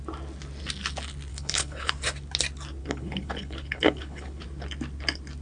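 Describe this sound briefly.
Close-up biting and chewing of a crisp, berry-coated croffle: many sharp crunches and crackles with chewing between them, over a steady low hum.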